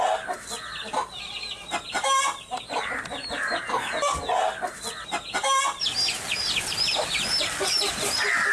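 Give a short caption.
Chickens: hens clucking and calling loudly in bouts, with chicks peeping in many quick, high, falling notes through most of it.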